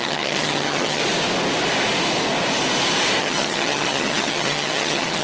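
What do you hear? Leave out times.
F-35B Lightning II hovering in short-takeoff/vertical-landing mode, its lift fan door open: a loud, steady jet roar.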